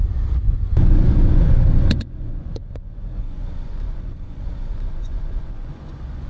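Car running, heard from inside the cabin: a loud low rumble for about two seconds, then a quieter steady hum with a few sharp clicks, cutting off abruptly near the end.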